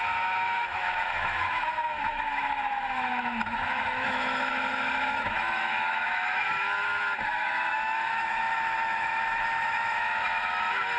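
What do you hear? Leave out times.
A Global GT Light race car's engine heard from on board, run hard at high revs and climbing through the gears.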